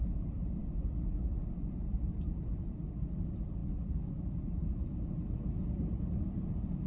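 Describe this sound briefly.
Steady low rumble inside the cabin of an Airbus A321 taxiing on the ground, its jet engines at taxi idle.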